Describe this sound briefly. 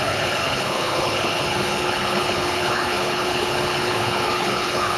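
Steady running noise of an industrial pail-filling line.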